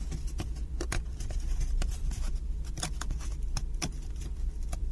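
Thin laser-cut plywood puzzle pieces being pressed out of their sheet by hand: a series of small wooden snaps and clicks, the loudest about a second in, at three seconds and at four seconds, over a steady low hum.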